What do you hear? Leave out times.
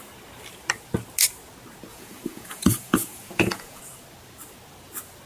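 Pencil sketching on paper: faint, short scratching strokes.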